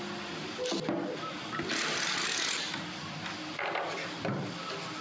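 Workshop handling sounds: a few sharp clicks and knocks of hard plastic parts and tools, with a short hiss about two seconds in.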